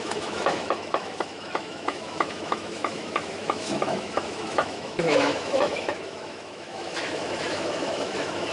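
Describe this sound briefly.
Steel cleaver chopping poached chicken on a thick round wooden chopping block.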